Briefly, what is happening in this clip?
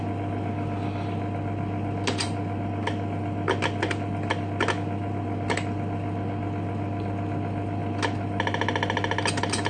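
Keystrokes on an IBM Displaywriter 6580 keyboard: scattered single key clicks, broken by a few quick runs of rapid clicking, over a steady electrical hum.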